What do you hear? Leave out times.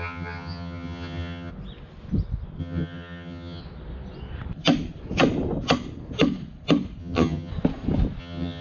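A hammer driving steel spikes down through plastic landscape edging into the ground.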